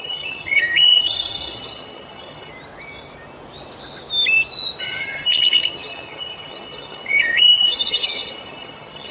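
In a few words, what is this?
bird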